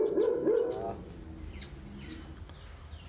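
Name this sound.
dog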